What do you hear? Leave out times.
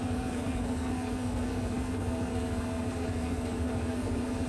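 Chevrolet Silverado pickup's engine idling, a steady hum with one clear low tone, heard close to the front of the truck.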